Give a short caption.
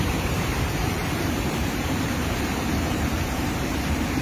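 Steady rushing of fast-flowing muddy floodwater, an even, unbroken noise.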